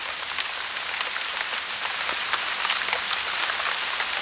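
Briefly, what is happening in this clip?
Rain falling steadily in a tropical rainforest: a dense, even hiss of rain with many separate drop hits.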